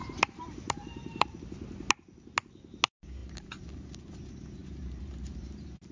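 Wooden pestle pounding in a mortar, sharp knocks about twice a second, stopping about two seconds in. A steady low rumble with a few faint clicks follows.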